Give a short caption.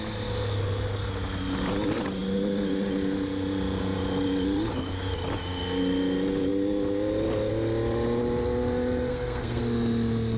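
Triumph Tiger 800 XCx's three-cylinder engine under way on a dirt road. Its revs climb and fall back several times.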